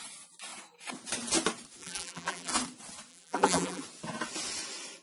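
Handling noises on a wooden tabletop: a plastic glue bottle being uncapped, then a thin plywood fretwork panel scraping and sliding as it is picked up and turned. A series of short rustling scrapes, the loudest about three and a half seconds in.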